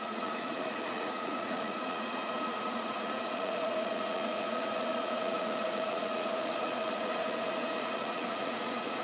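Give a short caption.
Namco Floor Wash electric floor scrubber running steadily as it scrubs wet tile: a steady motor whine over a hiss.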